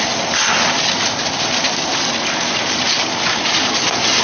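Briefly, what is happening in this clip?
Hand-pump garden sprayer misting leaves from its wand: a steady hiss with a few brief, louder spurts of spray.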